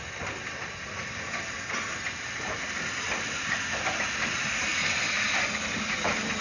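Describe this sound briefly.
Small steam tank engine rolling slowly up to the camera, its steam hissing and growing louder as it approaches.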